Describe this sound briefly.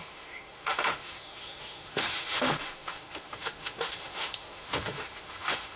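Green bamboo poles knocking and clacking in sharp, irregular strikes as they are handled and fitted into a shelter frame, over a steady high-pitched drone of jungle insects.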